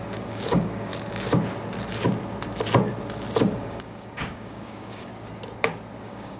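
A run of sharp wooden knocks, about one every three-quarters of a second, thinning out and stopping around six seconds in, over a steady low hum.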